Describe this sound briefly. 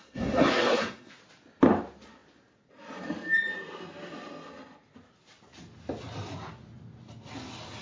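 Hand plane taking strokes along a wooden board: a run of rasping, shaving strokes.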